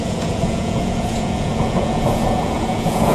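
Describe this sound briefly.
SMRT C151 train in motion heard from inside the carriage: steady traction-motor whine over rail rumble.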